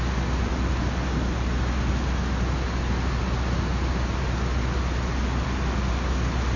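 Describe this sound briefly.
Steady low drone of a propeller biplane's engine under a dense hiss of rain.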